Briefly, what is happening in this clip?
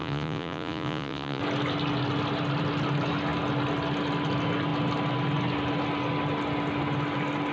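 Coconut milk chicken curry bubbling and sizzling steadily as it boils in the pan, over a steady low hum.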